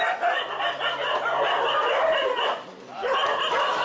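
A large pack of dogs barking and yelping together in a continuous din, excited at feeding time. The din dips briefly about three seconds in.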